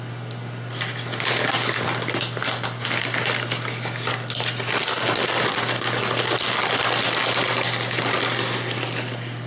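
Plastic bag of shredded mozzarella crinkling as hands reach in and pull out cheese, in uneven bursts that start about a second in and die away near the end.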